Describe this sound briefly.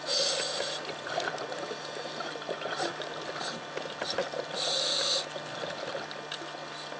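Scuba diver's regulator exhaling.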